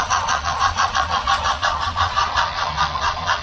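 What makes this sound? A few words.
model train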